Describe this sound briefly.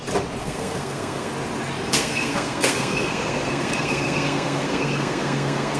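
Foshan Metro Line 3 train doors opening at a station.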